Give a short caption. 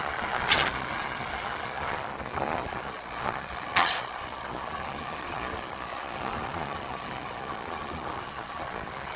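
Caterpillar excavator's diesel engine running with its hydraulics working as it digs and loads soil. A few sharp knocks stand out.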